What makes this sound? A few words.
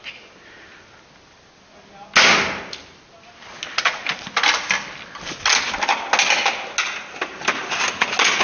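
airsoft rifle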